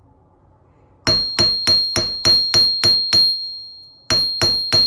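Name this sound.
hammer on anvil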